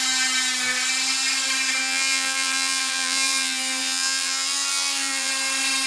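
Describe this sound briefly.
Oscillating cast saw running steadily with a whine as its blade cuts through a leg cast; the pitch sags a little now and then as the blade bears down into the cast.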